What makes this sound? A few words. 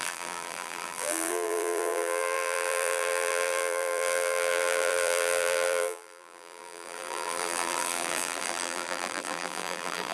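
steam locomotive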